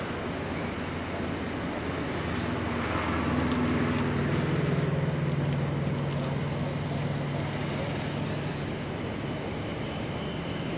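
Road traffic passing, with one vehicle's engine hum swelling in the middle and then fading.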